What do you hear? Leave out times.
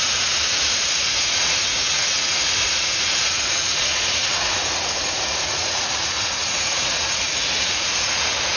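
Hand-held gas torch on a hose hissing steadily as its flame plays on a glass sphere being worked at the bench.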